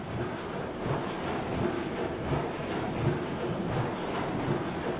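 Small hopper-cooled antique stationary gasoline engine running: a steady mechanical clatter and hiss, with a short high squeak about every one and a half seconds.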